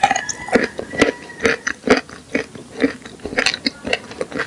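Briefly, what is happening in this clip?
Close-up biting and chewing of a raw rabbit-ears (prickly pear) cactus pad.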